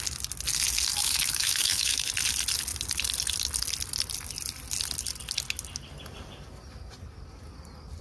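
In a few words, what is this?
pouring water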